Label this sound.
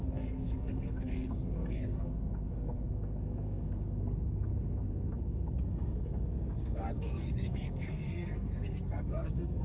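truck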